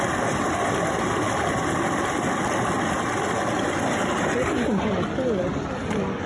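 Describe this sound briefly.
Spring water rushing out of a pool over a concrete outlet into a stream channel.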